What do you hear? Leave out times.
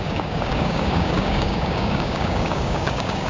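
Canister gas stove (MSR Micro Rocket) burning under a pot.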